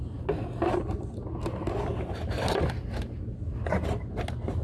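Small clicks and scrapes of plastic dollhouse toys being handled and moved, with one sharper click about two and a half seconds in.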